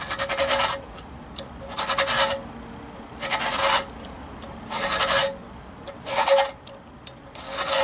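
Neway hand-turned valve seat cutter scraping metal as it cuts the 30-degree top angle on an exhaust valve seat in a Jeep 4.0 cast-iron cylinder head. Six short scraping turns come about a second and a half apart, followed by two light clicks near the end.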